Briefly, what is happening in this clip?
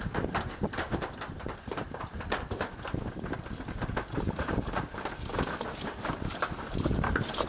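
Toboggan sled running down a metal slide chute: a steady rumble with a dense, continuous clatter of the sled rattling along the track.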